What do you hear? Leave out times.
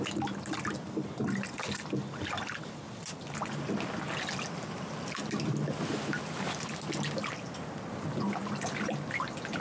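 Hands-on cooking sounds.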